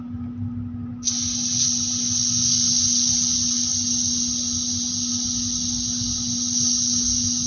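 Air hissing out of the valve of a Lucioli heavy-duty inner tube in a motocross rear tyre as the valve is held open by hand to deflate it fully from about 13 psi. The hiss starts abruptly about a second in and stays loud and steady.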